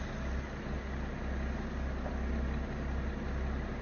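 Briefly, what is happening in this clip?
Heavy diesel engines running steadily with a deep, even drone: a John Deere 160D LC excavator digging soil beside a dump truck.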